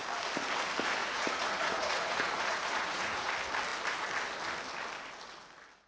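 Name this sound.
audience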